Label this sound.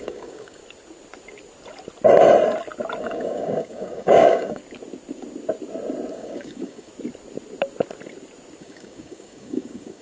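water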